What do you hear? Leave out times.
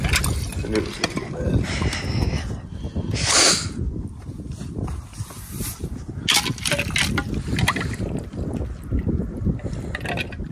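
Water sloshing and trickling as a hand works in an icy tire stock tank, with a few sharp knocks and clicks along the way.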